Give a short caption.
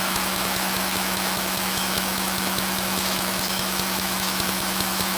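Steady low electrical hum under a faint hiss.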